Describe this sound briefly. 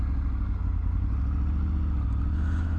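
Triumph Tiger 900 GT Pro's inline-three engine running steadily while the motorcycle rides along a gravel road.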